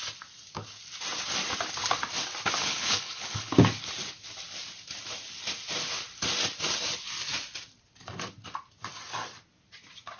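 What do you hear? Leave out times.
Plastic bubble wrap crinkling and rustling as it is pulled off small boxes by hand, in stretches with short pauses and a few sharper crackles.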